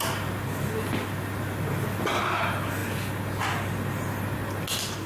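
Steady low room hum with about five short soft knocks and rustles from a signer's hands and clothing as they move, the loudest about two seconds in.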